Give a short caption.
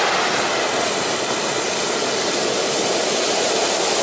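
Ocean surf: waves breaking and washing ashore.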